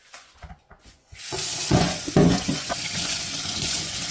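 Tap water running hard into a stainless steel sink over beetroots, coming on about one and a half seconds in as a steady hiss. There are a couple of knocks just after it starts, and a few soft clicks before it.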